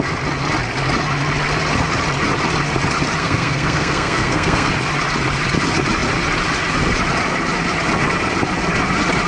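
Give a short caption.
A homemade electric dirt bike being ridden along a leaf-covered dirt trail: a loud, steady rushing of wind on the helmet camera's microphone mixed with tyre noise, with no engine note.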